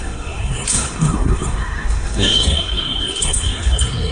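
A few scattered computer keyboard clicks, single keystrokes with pauses between them, over a low background hum.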